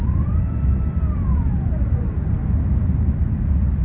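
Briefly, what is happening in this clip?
Cabin noise of an Airbus A350-900 in its climb: a steady low rumble from its Rolls-Royce Trent XWB engines and the airflow.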